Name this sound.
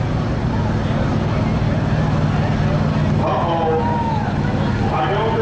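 pickup truck engine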